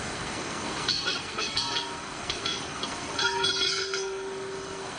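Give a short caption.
Temple bells being rung.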